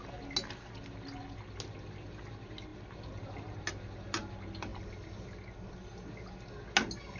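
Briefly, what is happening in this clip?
A spoon stirring grated santol in coconut milk in a stainless steel pan.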